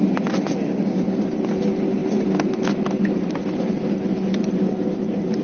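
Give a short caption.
Steady cabin noise of an Airbus A320-family jet taxiing with its engines at idle: a constant hum with a held tone, and a few faint clicks.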